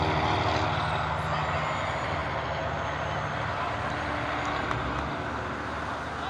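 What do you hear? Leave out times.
A passing engine: a steady motor drone with several held tones.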